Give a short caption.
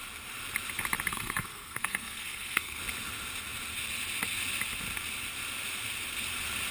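Downhill skateboard ridden fast: steady wind rushing over the microphone with the rolling hum of the wheels on asphalt and scattered short clicks and scrapes.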